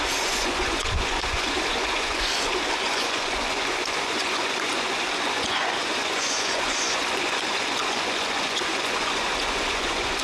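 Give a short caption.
Steady rushing of a shallow stream flowing over rocks, with occasional short clicks and smacks of close-up chewing.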